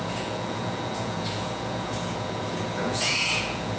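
Steady low room hum with a few constant faint tones, and a short hiss or rustle about three seconds in.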